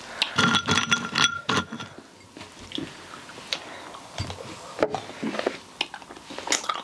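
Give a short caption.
Close-up mouth noises of a person chewing and biting, with irregular wet clicks and smacks and some short vocal sounds.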